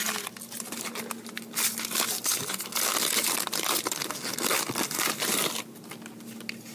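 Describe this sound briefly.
Foil wrapper of a 2013 Bowman baseball card jumbo pack being torn open and crinkled by hand.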